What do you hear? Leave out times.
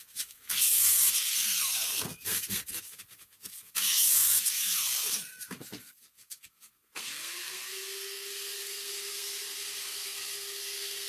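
Two short, loud bursts of power-tool noise early on.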